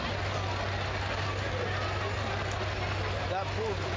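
Several demolition derby stock cars' engines running together in a steady low drone, with voices from the crowd mixed in.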